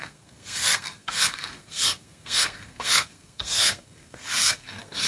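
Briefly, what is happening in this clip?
Stiff-bristled hand brush sweeping dried salt crystals off a painting's surface.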